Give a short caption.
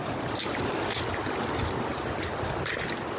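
Steady rushing noise of flowing floodwater and wind.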